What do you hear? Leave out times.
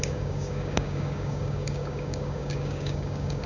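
Scattered small clicks and taps from the joints and metal parts of a 1/9-scale diecast action figure being moved and posed by hand, over a steady low hum.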